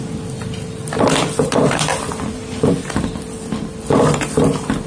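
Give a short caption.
Boiled potatoes rubbed down a flat, oiled metal hand grater over a steel bowl.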